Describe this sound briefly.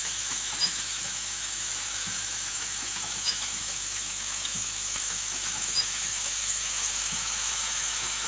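Automatic single spot welding machine for tin cans working through its cycle.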